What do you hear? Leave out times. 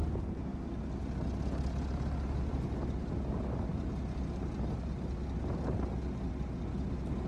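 Class 08 diesel shunter's English Electric six-cylinder engine running steadily.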